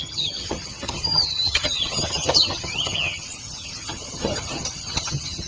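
Birds chirping with short whistled calls, over occasional clicks and knocks from a bag being strapped onto a scooter. The sound cuts off suddenly near the end.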